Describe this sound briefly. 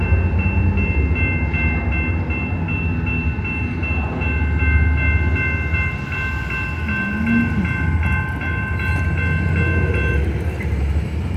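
Railroad grade-crossing warning bell ringing in steady, even strokes over the low rumble of a departing BNSF freight train.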